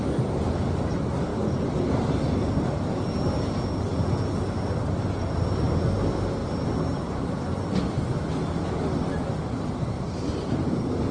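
Freight train of autorack cars rolling past a grade crossing: a steady rumble of wheels on rail, with the last car going by partway through.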